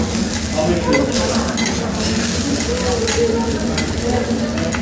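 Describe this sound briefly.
Food sizzling on a teppanyaki steel griddle, with frequent metal spatula clicks and scrapes against the plate as the chef turns and stirs it.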